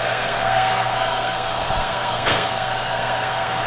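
Hair dryer running with a steady whir and a faint hum, used to soften speaker adhesive inside a laptop. About two seconds in there is a low thump, followed just after by a sharp click as parts are handled.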